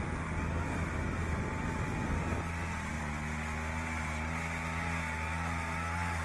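Agria 4000 walk-behind tractor's engine running steadily while driving its front rotary sweeper brush. A rough sweeping noise on top of the engine drops away about two and a half seconds in, leaving the engine's even running.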